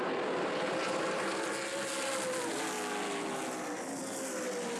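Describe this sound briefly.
Several late model stock car V8 engines racing around the oval under power, their pitch rising and falling as the cars pass.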